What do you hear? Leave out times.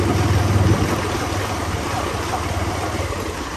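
Benelli 302S motorcycle's parallel-twin engine running while riding through town traffic, its note rising and easing with the throttle.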